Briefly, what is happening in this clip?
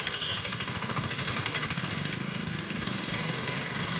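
A motor vehicle's engine running close by in street traffic.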